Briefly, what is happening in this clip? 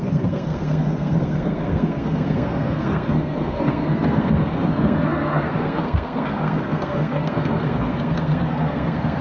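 7¼-inch gauge miniature Britannia steam locomotive hauling a passenger train, heard from the cars behind it: a steady running rumble of the engine and wheels on the rails, with a low hum throughout.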